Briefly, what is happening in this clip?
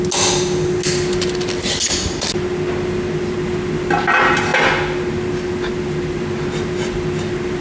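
Steel angle pieces and steel welding squares clinking and knocking against a steel table frame as they are positioned, in scattered sharp metallic clanks.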